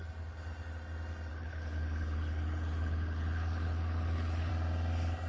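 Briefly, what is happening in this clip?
The M1163 Growler's engine pulling hard under throttle up a steep hill of loose dirt, getting louder as it climbs closer. Its note shifts up and down.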